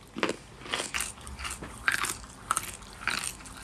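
A person chewing a raw carrot stick close to the microphone: a run of irregular crunches.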